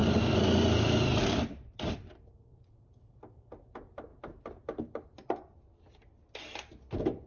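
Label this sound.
drill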